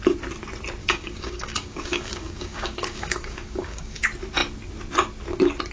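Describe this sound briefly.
Close-miked wet chewing and mouth sounds of soft, sticky mochi: a dense run of small clicks and smacks over a steady low hum.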